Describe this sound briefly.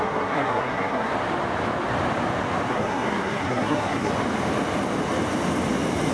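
A Class 319 electric multiple unit passes close through a station, giving a loud, steady rush of wheel and rail noise.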